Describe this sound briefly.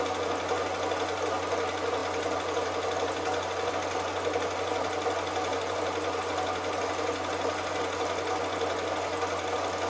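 Cine film projector running steadily: a continuous, even mechanical sound with a steady hum, unchanged throughout.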